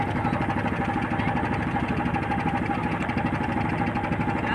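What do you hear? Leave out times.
A boat's engine running steadily, heard from on board, with a rapid, even pulsing beat and a steady hum.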